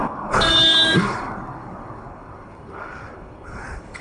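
A vehicle horn sounds once, for just under a second, about half a second in. Then the noise of a passing car fades away.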